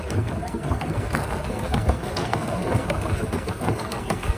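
Water churning and splashing steadily from a pedal boat's paddle wheel as it is pedaled along.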